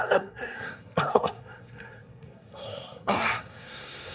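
A person gasping: a few short voiced 'oh'-like sounds early on, then a loud breathy gasp a little past three seconds and a drawn-out hissing breath, as in a pained reaction to the hair tearing the skin.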